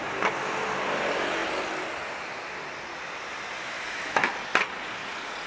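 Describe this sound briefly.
City street traffic noise.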